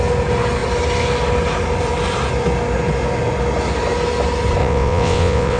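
Vacuum cleaner running with a steady high-pitched motor hum, cleaning out the car's floor. Under the hum, a suction hiss swells and fades a few times.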